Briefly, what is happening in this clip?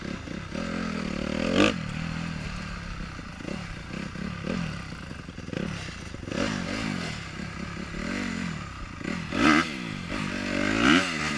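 Dirt bike engine ridden over rough ground, revving up and dropping back again and again as the throttle is worked, with several sharp knocks and clatter from the bike over the bumps.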